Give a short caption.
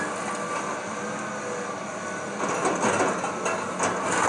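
An excavator's engine runs steadily as its bucket tears into a wood-frame house, with several bursts of crashing and splintering wood and falling debris.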